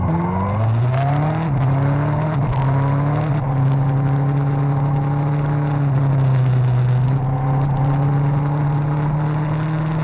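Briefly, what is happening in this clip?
Suzuki GSX-R1000's inline-four engine heard from on board while riding.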